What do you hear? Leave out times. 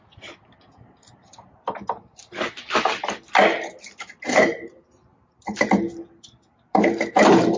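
Irregular metal knocks, clinks and scrapes as the diesel injection pump of an Allis-Chalmers 160 tractor is wiggled and worked free of its mounting and fuel lines by hand, a few of the knocks briefly ringing.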